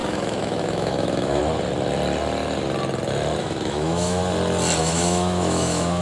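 An engine running, its pitch rising and falling several times, then holding steady from about two-thirds of the way in.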